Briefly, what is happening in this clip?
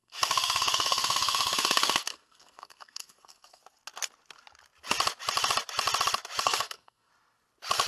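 Airsoft rifle firing on full auto.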